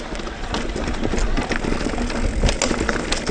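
Mountain bike riding over a dirt trail: tyres on the ground and the bike rattling over bumps, with scattered sharp clicks and knocks, the sharpest about two and a half seconds in.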